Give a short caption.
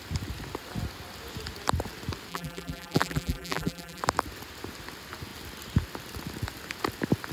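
Heavy rain falling steadily, with irregular sharp taps of single drops striking close by.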